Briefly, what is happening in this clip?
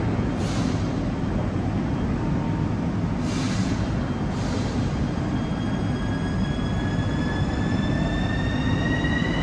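Bucharest Metro train running between stations: a steady rumble of wheels on the rails under the whine of its electric traction motors.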